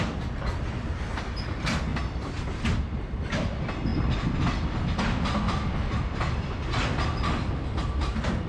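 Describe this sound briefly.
Container train of Koki flatcars rolling past with a steady low rumble and repeated sharp clacks as the wheels cross rail joints.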